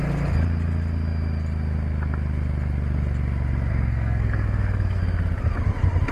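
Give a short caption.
Honda Varadero XL1000's V-twin engine running under way.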